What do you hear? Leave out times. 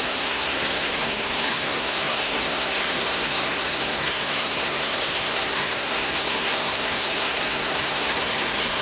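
Artificial waterfall: a thin column of water falls into a shallow pool and splashes steadily, a constant, even rush of water.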